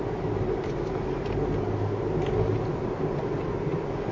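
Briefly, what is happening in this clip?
Car driving steadily, heard from inside the cabin: an even low rumble of engine and tyres on the road, with a few faint clicks.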